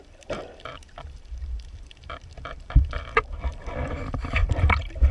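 Underwater sound from a camera in a waterproof housing: muffled water sloshing and low thumps against the housing, with scattered sharp clicks. It grows louder and heavier about three seconds in as the camera rises toward the surface.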